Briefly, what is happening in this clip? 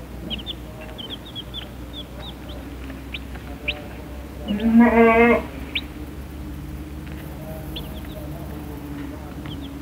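Baby chicks peeping: many short, high peeps throughout.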